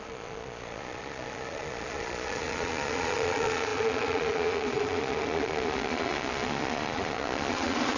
trein aankomst 2021
field-recording on a railway platform in 2021 in Belgium. A train is arriving, it glides on the tracks, brakes and comes to a standstill.
railroad, rail-road, rail, platform, stopping, arriving, field-recording, railway, iron, ride, vibrations, track, train-station, rail-way, glide, train, trains, electric-train, slide, train-track, station, brakes, stop, wheels, passenger-train, riding